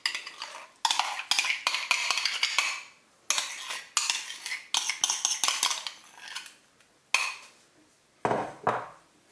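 Metal spoon scraping and clinking against bowls as mayonnaise is spooned out into a stainless steel mixing bowl of salad: a busy run of scrapes and clicks, then a couple of heavier knocks near the end, as if the spoon is tapped clean on the bowl.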